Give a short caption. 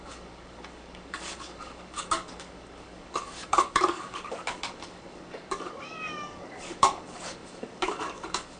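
Domestic cats meowing among clinks and clatter of metal food bowls.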